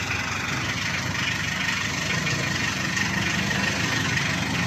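An engine idling steadily, a continuous low rumble.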